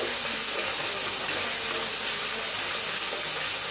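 Onions, green chillies and garlic sizzling steadily in hot oil in a clay pot while being stirred with a wooden spatula, the onions at the light sauté stage of a tempering.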